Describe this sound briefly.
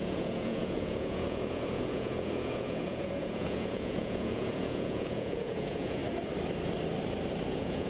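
Rental go-kart's small engine running hard at racing speed, heard from the driver's seat, its pitch wavering as the kart goes through the corners. Other karts are close by on the track.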